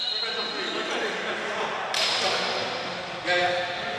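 Players' voices in an echoing gym hall, with a sudden burst of noise about two seconds in and a short pitched call near the end.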